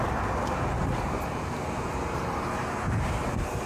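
Steady, noisy background ambience of a handheld on-location recording, with a few brief low thuds about three seconds in.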